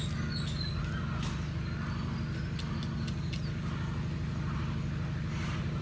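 A steady low motor hum with a few faint bird chirps over it, about half a second to a second in.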